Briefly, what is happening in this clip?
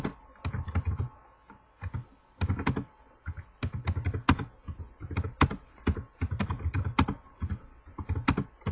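Typing on a computer keyboard: rapid runs of keystroke clicks in bursts, broken by short pauses.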